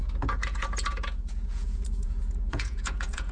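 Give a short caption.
Vehicle engine idling with a steady low hum while the trailer hitch and wiring plug are handled: irregular metallic clanks and clicks.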